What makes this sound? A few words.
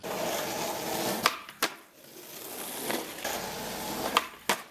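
skateboard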